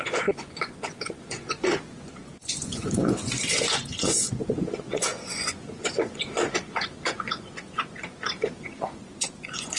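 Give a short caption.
Eating sounds from biting into and chewing fried seafood in sauce: crisp bites and wet, saucy chewing in irregular bursts.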